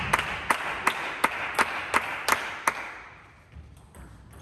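Spectators' applause dying away, with one pair of hands clapping in a steady rhythm of about three claps a second until about three seconds in.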